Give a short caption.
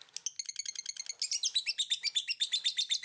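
Fischer's lovebird singing its long 'ngekek' chatter: a continuous stream of rapid, shrill, evenly repeated notes.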